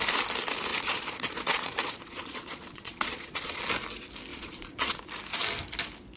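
Thin plastic parts bag crinkling and rustling as hands tear it open and shake out the small Lego bricks, with sharp little clicks as the pieces spill onto the table. The rustling thins out near the end.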